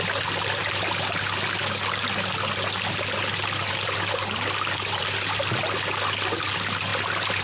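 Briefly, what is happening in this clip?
Water swirling and draining down the hole of a whirlpool, a steady rushing and splashing, with a steady low hum beneath it.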